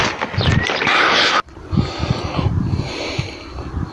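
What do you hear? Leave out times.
Handling noise: a phone's microphone rubbing and knocking against a jacket, with a few sharp knocks.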